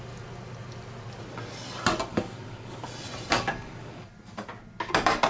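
Stainless steel bowls and a spatula or spoon clanking and clinking as stir-fried pork and rice are dished up: a few sharp clanks from about two seconds in, then a quick cluster near the end. A steady hum under the first part drops away about four seconds in.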